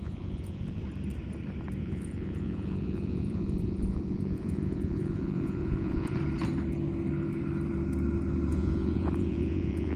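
A motor engine running steadily, slowly growing louder.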